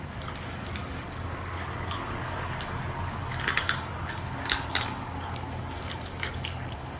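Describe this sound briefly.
Cat crunching dry kibble from a ceramic bowl: faint, scattered crunches and clicks.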